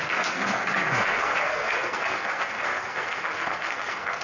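An audience applauding, many hands clapping together, slowly fading near the end.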